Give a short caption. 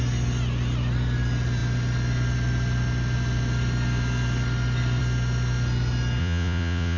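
Fishing boat's engine running with a steady low drone. Over it comes a high whine from a Shimano Plemio 3000 electric reel winding line.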